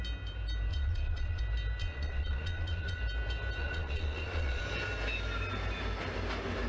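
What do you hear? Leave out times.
VIA Rail's The Canadian (train No. 1) approaching and passing.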